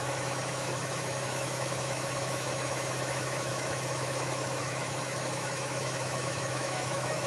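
A motor running with a steady hum over an even hiss, switching on abruptly at the start.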